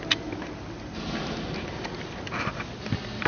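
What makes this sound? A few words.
clicks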